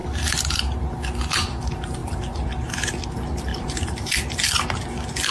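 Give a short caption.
Small dog crunching and chewing a raw carrot: irregular sharp crunches.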